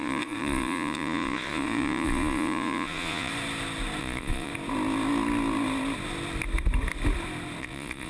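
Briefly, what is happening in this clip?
Quad ATV engine running hard on a dirt trail, repeatedly revving up and easing off as the throttle and gears change, heard close from the machine itself.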